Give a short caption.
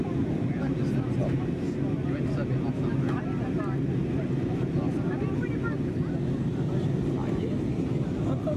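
Steady cabin roar of an easyJet airliner in flight, the even rush of engines and airflow heard from a window seat, with other passengers talking indistinctly in the background.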